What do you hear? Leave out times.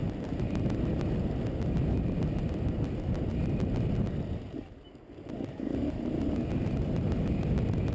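Motorcycle engine running under way, mixed with dense low wind rumble on a helmet-mounted camera.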